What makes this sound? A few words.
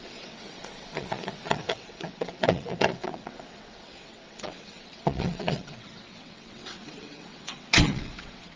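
truck door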